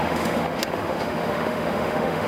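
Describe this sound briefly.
UH-60 Black Hawk helicopter flying overhead, its rotor and turbine noise steady and loud.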